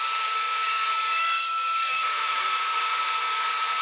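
CNC machine cutting metal: a steady high-pitched whine over a hiss, its tone changing about one and a half seconds in.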